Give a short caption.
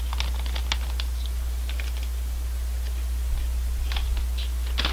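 Plastic snack bag crinkling and crackling in irregular bursts as it is handled, over a steady low electrical hum.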